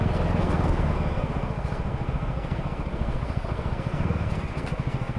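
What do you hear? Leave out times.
KTM Duke 390's single-cylinder engine idling with a quiet, even putter.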